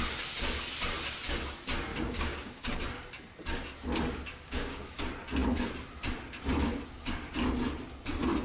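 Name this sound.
steam locomotive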